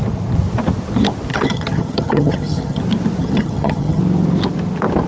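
Exterior door handle of a 2003 Toyota Corolla pulled and let go several times, giving a series of irregular clicks and clacks over a steady low hum.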